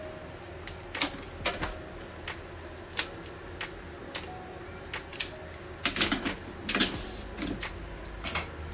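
Kitchen scissors snipping the leg tips off a steamed, chilled flower crab: scattered sharp clicks and crunches of brittle shell, with a brief cluster of louder knocks and crunches about five and a half to six and a half seconds in as the crab is handled on a plastic cutting board.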